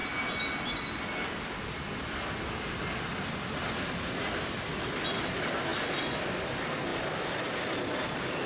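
Boeing 737-800's twin CFM56-7B jet engines at takeoff power as the airliner climbs out, a loud steady jet noise, mixed with road traffic noise.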